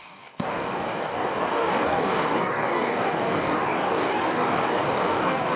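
Handheld gas torch: a faint hiss of gas and a click, then the flame catches about half a second in and burns with a steady hiss. It is heating the blades of pruning shears red hot to sterilize them.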